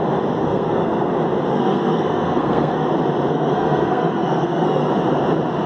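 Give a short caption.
Subway train running through the underground station: a loud, steady rumble that neither builds nor fades.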